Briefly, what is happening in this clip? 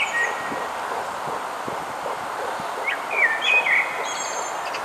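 A songbird singing two short warbled phrases.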